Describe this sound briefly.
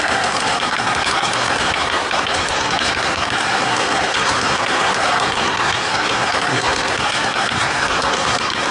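Cars of a long model train rolling along the track: a steady rush of wheel noise with a dense, irregular run of small clicks from the wheels passing over rail joints.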